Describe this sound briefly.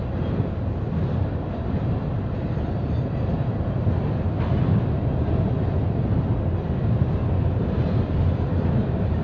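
Norfolk Southern intermodal freight train passing: a steady rumble of trailer and double-stack container cars rolling by on the rails.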